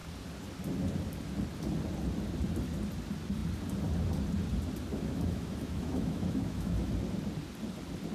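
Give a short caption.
Rolling thunder rumbling on and on over steady rain.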